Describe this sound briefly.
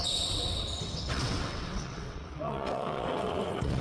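A basketball bouncing and being dribbled on a hardwood gym floor, with many sharp thuds and sneakers squeaking in short, high-pitched chirps. Players call out and shout to each other, and it all echoes in the big hall.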